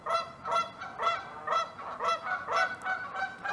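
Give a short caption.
North American beaver gnawing on a peeled log.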